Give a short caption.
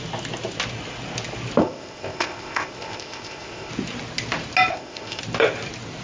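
Scattered knocks, taps and clinks of cooking work: cauliflower florets broken apart by hand and handled in an iron frying pan, with cookware knocking now and then at irregular moments.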